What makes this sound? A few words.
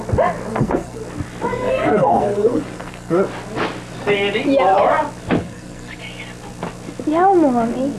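cat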